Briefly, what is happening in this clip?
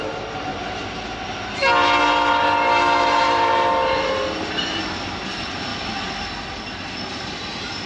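Norfolk Southern freight train passing.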